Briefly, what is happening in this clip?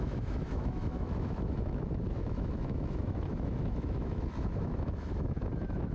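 Suzuki DL650 V-Strom's V-twin engine running at road speed, under heavy wind noise on the microphone and road rumble.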